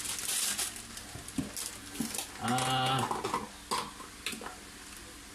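A few soft clicks and taps from kitchen items being handled, with a brief murmured word about three seconds in.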